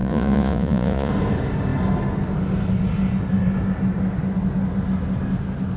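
Motorboat engines running with a steady low drone over a haze of wind and water noise.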